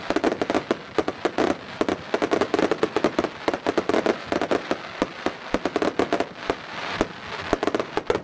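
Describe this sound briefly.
Consumer (F2) fireworks firing in a dense barrage.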